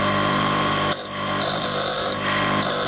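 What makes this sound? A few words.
grinder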